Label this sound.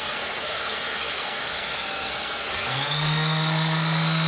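detail sander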